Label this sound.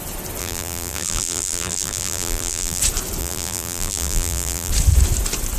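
dry grass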